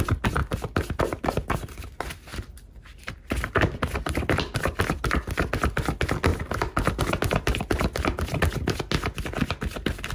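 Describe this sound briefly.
A deck of tarot cards shuffled by hand.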